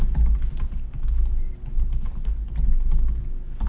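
Typing on a computer keyboard: a line of quick keystrokes, over a steady low hum.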